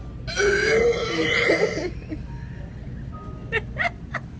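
A toddler's voice: one long sound made with her mouth against a glass jar, lasting under two seconds, then a few short clicks.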